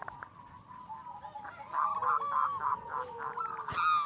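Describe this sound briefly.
Zebra doves (perkutut) singing.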